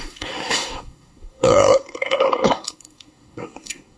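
A man retching: one loud heave about one and a half seconds in, followed by a few smaller gagging sounds, bringing up a little vomit.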